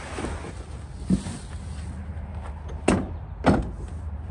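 Handling noise from a portable generator's small caster wheels: a soft rustle, a dull knock about a second in, then two sharp clacks about half a second apart.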